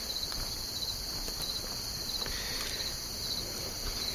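Steady, high-pitched chorus of insects chirring, with a few faint clicks.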